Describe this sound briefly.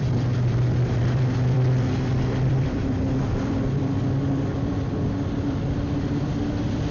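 Train locomotive running under way, heard from on board the engine: a loud, steady engine drone whose tones shift slowly in pitch, with wind noise on the microphone and a few sharp clicks.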